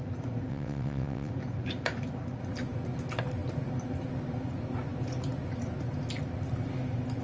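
Close-up eating sounds: a woman chewing mouthfuls of creamy penne pasta, with wet squelching mouth sounds and a few scattered sharp clicks, over a steady low hum.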